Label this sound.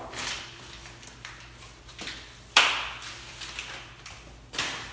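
gas strut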